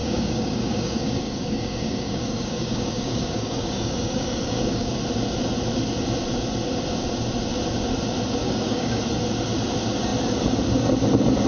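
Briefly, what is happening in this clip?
Small gas-turbine engines of large radio-controlled scale model jets running on the ground: a steady rushing jet noise with a high whine that glides up and down.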